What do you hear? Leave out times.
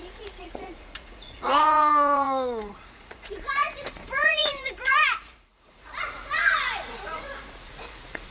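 Young children's voices.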